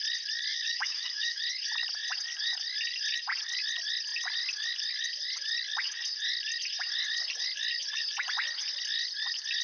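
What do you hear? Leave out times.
Dense chorus of frogs calling: many short, high-pitched pips overlapping continuously.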